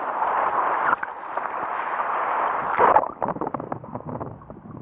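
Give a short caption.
Surf breaking over shallow rocks, heard underwater: a dense rush of churning water and bubbles, broken by a few sudden brief drops.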